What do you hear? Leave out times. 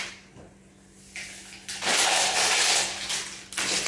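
Foil packets of Nescafé 3-in-1 instant coffee crinkling and rustling as they are handled and torn open. The sound comes in several noisy bursts.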